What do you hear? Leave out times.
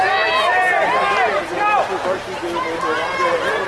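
Several voices shouting and calling out over one another from the players and poolside spectators of a water polo game.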